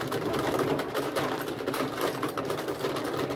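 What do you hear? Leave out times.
Wrecked top-load washing machine running with broken fragments tumbling in its tub: a steady motor drone under a continuous, dense clatter of pieces knocking against the drum.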